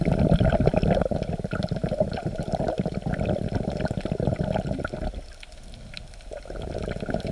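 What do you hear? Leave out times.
Muffled rushing and sloshing of sea water around an underwater camera held just below the surface and rocked by the waves.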